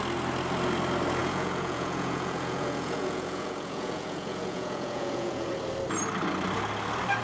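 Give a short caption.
Kubota tractor's diesel engine running steadily under load while working dry field soil. The sound changes abruptly several times where separate clips are cut together.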